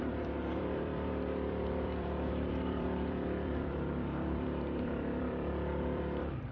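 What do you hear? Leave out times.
Vehicle engine running steadily as it travels along a rough dirt track.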